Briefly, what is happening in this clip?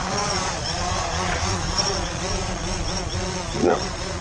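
DJI Phantom 3 quadcopter's motors and propellers buzzing, the pitch wavering up and down.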